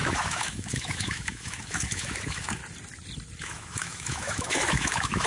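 Water trickling and splashing in irregular bursts as a collapsible mesh fish trap (China net) is lifted and dragged through shallow paddy-field water.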